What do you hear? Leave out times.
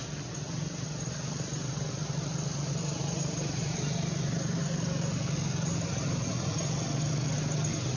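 A steady low mechanical hum with a constant rush of noise over it, like an engine running; it stays at much the same level and pitch throughout.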